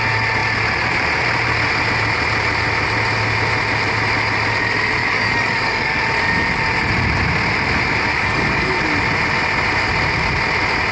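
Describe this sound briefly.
Diesel engine of a 2011 Freightliner Altec AT37G bucket truck idling steadily while the aerial boom is being moved, with a steady high tone over the engine hum that sags slightly in pitch a few times.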